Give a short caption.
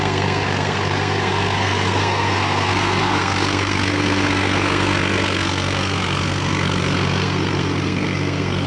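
Massey Ferguson 1035 DI tractor's three-cylinder diesel engine running steadily under load as its cage wheels work through a flooded paddy field.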